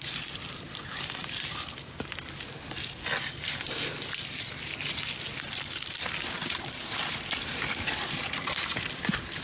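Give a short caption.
Wet clay mud being squeezed, pressed and patted by hand, giving many small wet clicks and squelches over a soft hiss.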